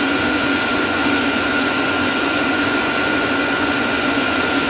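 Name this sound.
infrared thermometer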